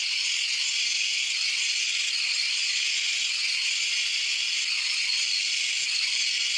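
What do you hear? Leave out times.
Handheld electric angle grinder with a cutting disc cutting through thin steel rods.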